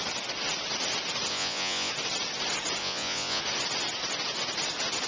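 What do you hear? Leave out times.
Waterfall cascading over rock: a steady, unbroken rush of falling and churning water.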